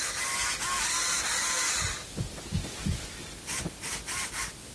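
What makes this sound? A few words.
toy motor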